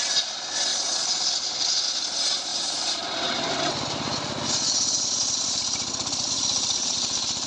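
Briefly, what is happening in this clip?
Homemade engine-driven circular saw running continuously while cutting jowar wood into lengths.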